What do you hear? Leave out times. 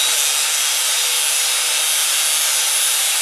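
Angle grinder cutting through a steel suspension coil spring, trimming off a coil to lower the car. Steady, loud grinding with the motor's whine held at one pitch throughout.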